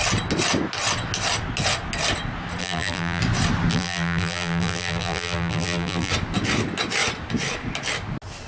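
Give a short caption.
Hand file rasping on forged mild steel clamped in a vise, stroke after stroke.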